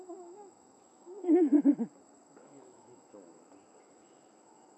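Insects buzzing steadily in a high, unbroken drone. About one and a half seconds in, a short loud burst of a voice in four quick pulses.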